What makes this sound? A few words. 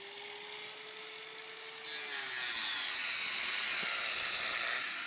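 angle grinder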